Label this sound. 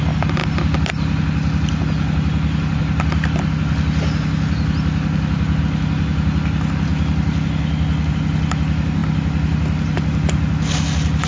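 motor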